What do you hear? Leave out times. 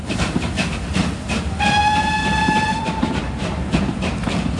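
Steam locomotive pulling a train away.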